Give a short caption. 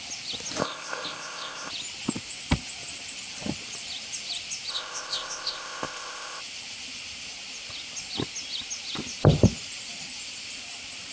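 Dull knocks and thuds of hand-working the pond's soil and setting a wooden stake, scattered through.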